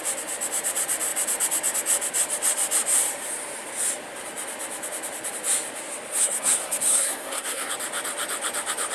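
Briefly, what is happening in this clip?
Pencil shading on paper: fast back-and-forth scratching strokes in long runs, broken by a few short pauses.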